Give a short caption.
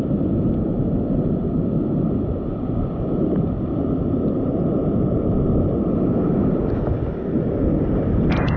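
Loud, steady rush of churning whitewater rapids heard from the cockpit of a whitewater kayak, with water and spray buffeting the camera microphone.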